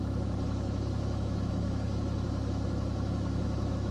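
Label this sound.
skid steer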